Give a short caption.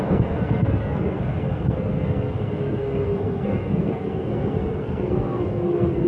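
Train running, heard from inside the passenger carriage.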